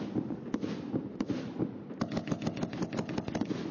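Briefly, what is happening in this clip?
Hallmark 'Tiger King' 100-shot compound firework cake firing: a dense, rapid stream of shots and cracks.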